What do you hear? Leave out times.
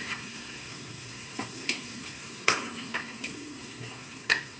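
Minced garlic sizzling in hot oil in a steel wok as it is sautéed, with a metal spatula scraping and clicking against the pan while it is stirred.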